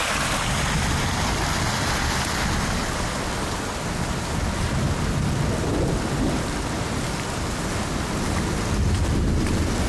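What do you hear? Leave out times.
City street ambience in a heavy snowstorm: a steady hiss of wind and traffic on wet, slushy streets.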